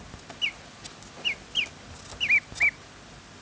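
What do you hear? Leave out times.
Ducklings peeping.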